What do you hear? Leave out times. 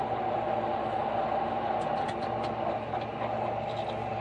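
New Holland FX28 self-propelled forage harvester chopping corn, its diesel engine and chopping head running in a steady drone, together with the engine of the tractor running alongside.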